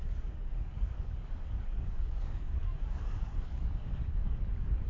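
Low, heavy rumble of wind buffeting the microphone over the steady drone of a tugboat's engine pushing a ferry barge.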